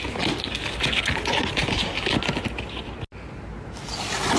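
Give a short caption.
A knife blade scraping and cutting at a cardboard box and its packing tape and plastic wrap.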